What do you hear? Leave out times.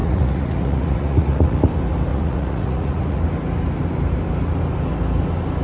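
Steady low engine hum and rumble inside a truck's cab.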